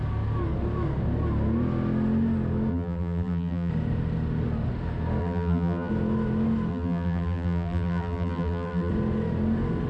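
Engine of a side-by-side off-road vehicle (UTV) running while driving over a dirt trail, heard from the driver's seat, its pitch rising and falling as the throttle changes.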